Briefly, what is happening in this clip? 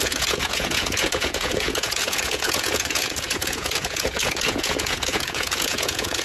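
Plastic shaker bottle being shaken hard.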